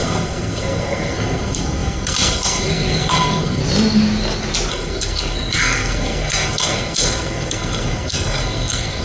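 A person chewing crisp raw green mango: scattered sharp crunches and mouth clicks, about a dozen spread through.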